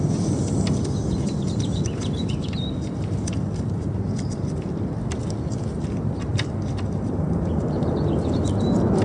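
Outdoor background noise with a few faint bird chirps and scattered light clicks of hands working on metal fittings. A broad rush of noise swells about eight and a half seconds in and eases off near the end.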